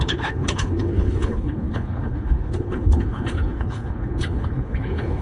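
Small metallic clicks and scrapes as a new ball joint's bolt is fitted and threaded in by hand at the steering knuckle, over a low steady rumble.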